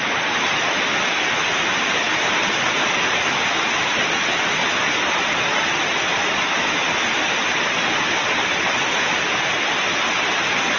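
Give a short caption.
Heavy rain falling steadily on a flooded yard and its puddles, a constant even hiss.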